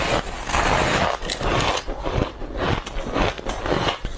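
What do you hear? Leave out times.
Frost-covered, fluffy ice being bitten and chewed: a dense run of crunching and crackling.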